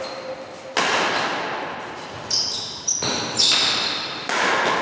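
Badminton rackets hitting a shuttlecock in a fast rally: about five sharp cracks, roughly half a second to a second and a half apart, each ringing out in a large echoing hall. Short high squeaks come between the hits.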